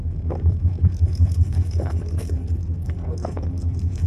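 Inside the cab of an EMD SD24 diesel locomotive: the turbocharged V16 diesel engine makes a steady, deep throb, with short rattles and clicks from the cab.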